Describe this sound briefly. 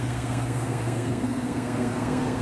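Classic muscle cars' engines and exhausts rumbling as the cars drive slowly past one after another.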